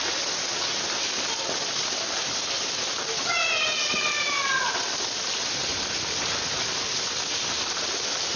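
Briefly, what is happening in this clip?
Steady rain falling on paving, a constant hiss.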